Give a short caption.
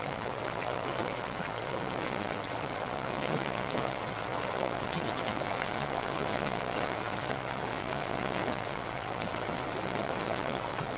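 Steady rain falling on a river.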